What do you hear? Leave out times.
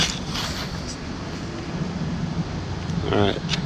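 Vaterra Twin Hammers RC rock racer driven by a Castle 3850kv brushless motor, whirring in short throttle bursts as its tyres scrabble and scrape on the bark of a log.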